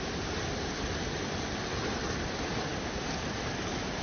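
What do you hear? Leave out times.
Whitewater of a fast-flowing creek rushing over rocks and small drops.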